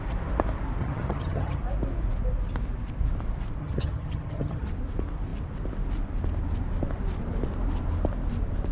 Oberwallstraße, Berlin, Germany - night, walking
Sonopoetic paths Berlin